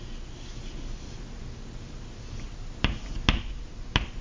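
Chalk writing on a blackboard: five sharp taps of the chalk against the board, one near the start and four in the last two and a half seconds.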